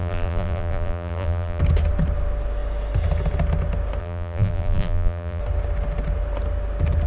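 Computer keyboard typing, keystrokes coming in short irregular bursts, over a steady hum.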